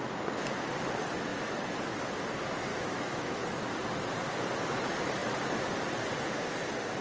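Heavy rain falling steadily, a loud even hiss with no letup.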